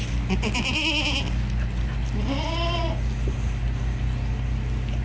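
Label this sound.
goat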